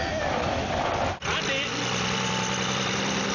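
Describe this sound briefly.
Diesel pickup truck doing a burnout: engine held at high revs with the rear tyres spinning, amid crowd chatter. After a cut, another diesel engine runs steadily with a thin high turbo whine that slowly climbs.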